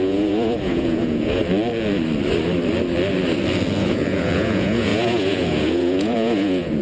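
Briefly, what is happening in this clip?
Motocross bike engine revving hard, its pitch climbing and dropping again and again as the rider accelerates, shifts and backs off, heard from a helmet-mounted camera.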